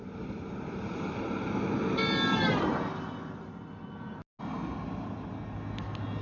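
A vehicle speeds close past at high speed, its sound swelling and fading, with its horn sounding as it goes by, the horn's pitch dropping as it passes. The sound cuts out briefly about two-thirds of the way in, and then road and engine noise of another vehicle continues.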